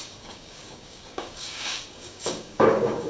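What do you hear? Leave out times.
Knocks and clatter of tools and containers being handled.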